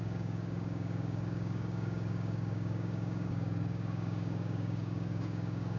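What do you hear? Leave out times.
Toro TimeCutter zero-turn mower's 22.5-horsepower Toro engine running as the mower is driven.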